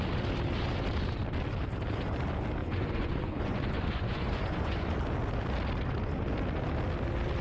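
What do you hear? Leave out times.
Side-by-side UTV heard from its open cab at speed: a loud, steady rush of wind buffeting the microphone over the engine, whose note rises and falls a few times.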